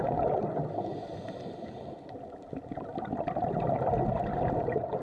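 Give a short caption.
Scuba breathing heard underwater.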